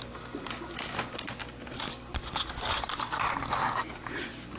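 Scattered small clicks and knocks of a laptop's plastic case and display hinges being handled as the display is worked off the base, with one sharper knock a little over two seconds in.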